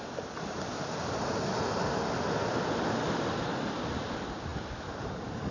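Small sea waves washing in over a pebble beach, a steady surf hiss that swells about half a second in and eases slightly near the end.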